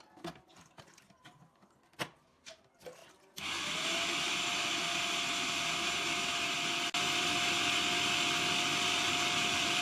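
Electric food processor running, chopping a thick paste for homemade nuggets: a steady motor noise with an even whine. It starts suddenly about three seconds in, after a few light clicks and knocks, and cuts off abruptly near the end.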